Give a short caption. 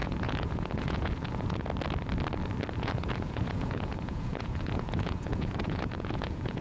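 Wind buffeting the microphone of a camera on a road bike descending at speed: a constant low rumble broken by rapid crackling gusts.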